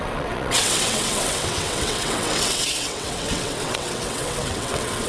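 Duck burger patty going into a hot frying pan and sizzling. A sudden loud hiss starts about half a second in and eases after a couple of seconds into a steady, quieter sizzle.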